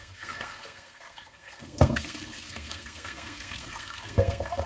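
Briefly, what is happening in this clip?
Kitchen tap running while a large stainless steel pot is washed in the sink, with sharp knocks of the pot.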